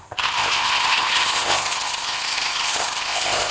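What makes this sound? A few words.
toy motor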